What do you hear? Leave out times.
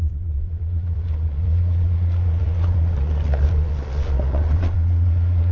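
Off-road 4x4's engine rumbling steadily at low revs as it crawls along a muddy, rutted trail, heard from the hood. A few knocks and clicks over it.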